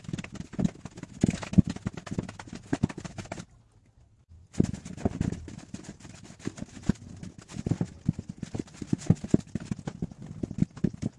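Hands kneading pizza dough in a plastic bowl: irregular soft thumps and slaps of the dough against the bowl, with a break of about a second around three seconds in.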